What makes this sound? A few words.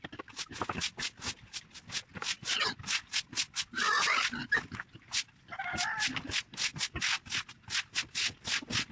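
floor scraping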